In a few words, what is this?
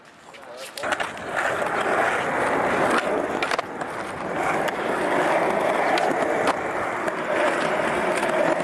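skateboard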